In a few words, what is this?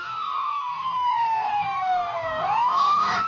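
siren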